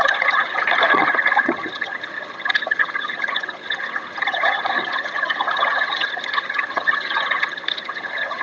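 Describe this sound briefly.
Water heard underwater through a camera: a continuous watery hiss with scattered bubbling, gurgling, and many small clicks and crackles.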